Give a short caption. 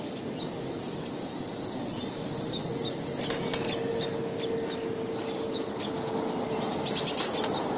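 Birds chirping and twittering, many short high calls overlapping, over a steady hiss of background noise.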